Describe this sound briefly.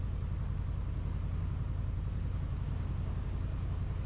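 A tour boat's engine running steadily with a fast, even low beat.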